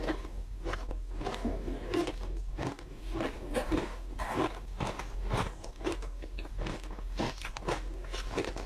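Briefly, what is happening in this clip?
Close-miked crunching and chewing of a mouthful of matcha-coated shaved ice.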